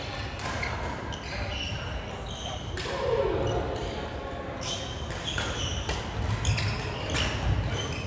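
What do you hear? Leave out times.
Badminton play in a large sports hall: repeated sharp racket strikes on the shuttlecock and shoe thuds on the wooden court floor, coming irregularly.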